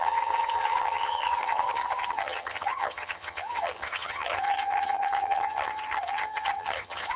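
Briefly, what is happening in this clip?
Audience applauding and cheering.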